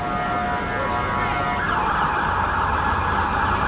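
Emergency-vehicle siren out on the street: a held tone that changes about halfway through to a fast warble, over a low traffic rumble.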